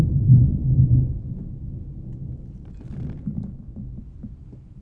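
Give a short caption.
Loud, muffled rumbling of a cup being handled right up against the microphone.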